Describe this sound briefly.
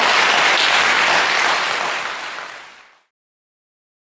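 Audience applauding steadily.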